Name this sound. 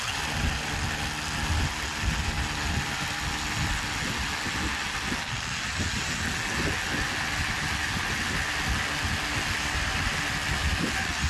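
rotary hammer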